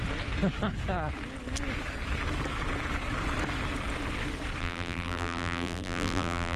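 Wind rushing over a handlebar-mounted camera mic, with the tyres of an electric full-suspension mountain bike rolling fast over a gravel singletrack and a steady faint hum underneath.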